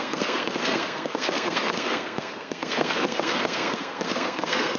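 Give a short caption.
Fireworks display: a dense, continuous barrage of rapid bangs and crackles.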